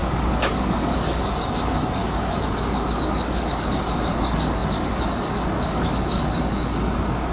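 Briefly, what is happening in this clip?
Summer insects calling outdoors.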